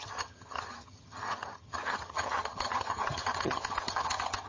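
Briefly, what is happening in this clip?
Reassembled gear train of a Sachs engine clicking and rattling as its gears are turned by hand, with fast irregular ticks throughout.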